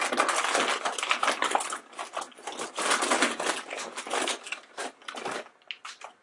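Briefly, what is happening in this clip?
A hand rummages through a bin crammed with plastic blind-bag packets, and the packets crinkle and rustle continuously.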